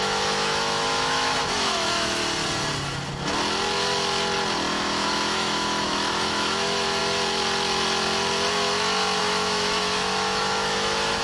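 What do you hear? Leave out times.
Dirt-track race car engine heard from inside the cockpit, held at high revs down the straights.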